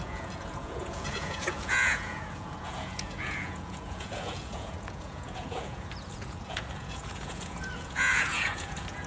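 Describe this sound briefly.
House crows cawing.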